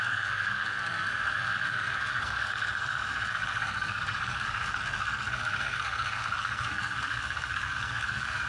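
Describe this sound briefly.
Small 12-volt electric motor driving a homemade magnet-and-crankshaft machine, running with a steady high whine over a low hum.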